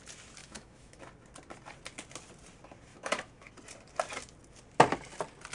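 Clear plastic wrapper on a trading-card pack crinkling as it is handled and peeled off, with sharp crackles, the loudest near the end.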